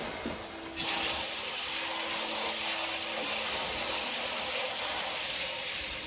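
Handheld electric mortar mixer (a drill-type paddle mixer) running steadily in a bucket of cement mortar, a whirring hiss of the motor and the churning mix.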